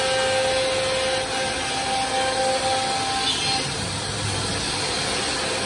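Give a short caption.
Chencan M1325 CNC router's spindle running while its bit routes straight grooves into a wooden sheet: a steady cutting noise.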